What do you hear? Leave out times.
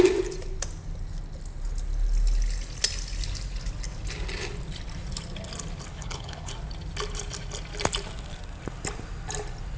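Green engine coolant draining from a Yamaha R15's coolant drain point, trickling and splashing into a plastic jug and onto the floor.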